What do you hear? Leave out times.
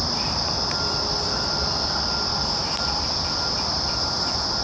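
Steady chorus of insects: a continuous high-pitched trill with a few faint chirps, over a constant low rumble.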